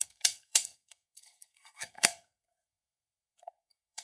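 Plastic CD jewel case clicking and snapping as it is handled and shut: a run of short, sharp clicks, the loudest about two seconds in, with a couple of fainter ticks near the end.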